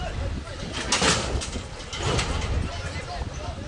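A steel truck cage section shifting as it is lifted, with two short scraping, rattling noises about one and two seconds in, over a low steady rumble.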